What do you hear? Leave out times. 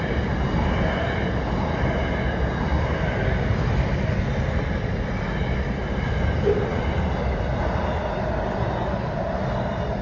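Double-stacked container freight train rolling past at a level crossing: a steady, loud rumble of wheels on rail, with steady high tones ringing above it throughout.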